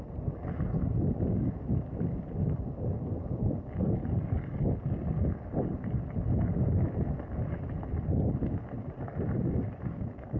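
Wind buffeting the microphone over the uneven rumble of a mountain bike riding a bumpy dirt track, with irregular knocks and rattles from the tyres and bike over the bumps.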